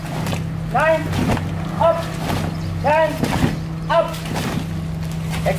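Short shouted counts, about one a second with five in a row and a sixth near the end, the rhythmic calling of a group calisthenics drill. A steady low hum runs beneath them.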